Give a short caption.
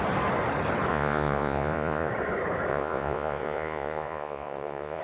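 Jet airliner landing.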